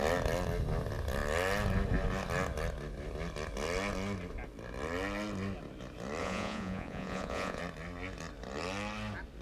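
Radio-controlled model airplane's motor buzzing in flight, its pitch rising and falling over and over as the plane swoops and passes.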